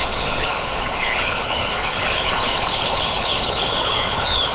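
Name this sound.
turkey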